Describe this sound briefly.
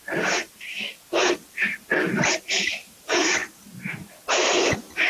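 A woman breathing hard during single-arm dumbbell thrusters.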